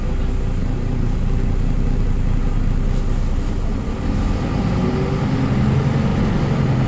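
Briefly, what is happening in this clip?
Interior sound of a MAN NG313 articulated city bus on the move: its MAN D2866 inline-six diesel engine (310 hp) driving through a ZF 5HP592 five-speed automatic gearbox.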